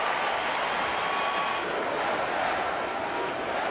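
Ballpark crowd: a steady murmur of many voices, with no single call or impact standing out.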